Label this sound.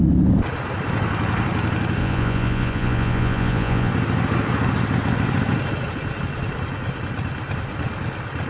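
motorcycle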